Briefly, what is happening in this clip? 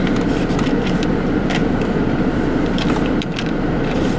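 Car engine idling steadily, with scattered light clicks and rustles over it.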